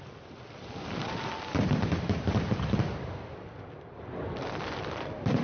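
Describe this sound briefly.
Aerial firework shells bursting in quick volleys of sharp bangs and crackle.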